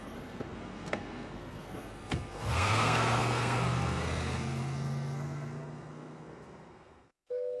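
Street traffic noise, then a car engine comes up loud about two and a half seconds in and fades away over several seconds as the car moves off. The sound cuts off abruptly near the end.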